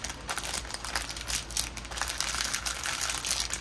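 Clear plastic packaging crinkling as small bags of diamond-painting drills and the plastic sleeve of the canvas are handled, an irregular run of small crackles.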